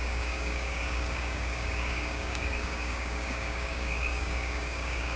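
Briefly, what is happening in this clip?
Crickets trilling steadily at a high pitch over a constant low hum.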